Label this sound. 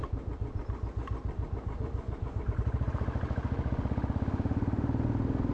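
motorcycle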